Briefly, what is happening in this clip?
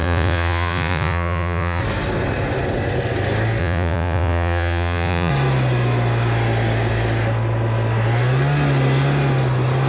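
Snowmobile's two-stroke engine running under way, its pitch climbing and dropping back several times as the throttle is blipped.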